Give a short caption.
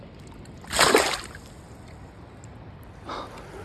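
Creek water running softly.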